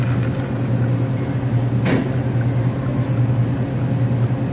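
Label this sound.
cocktail shaker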